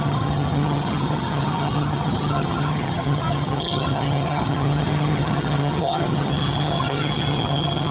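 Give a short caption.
Busy street ambience: a steady traffic rumble with scattered background voices, and a few sharp clinks.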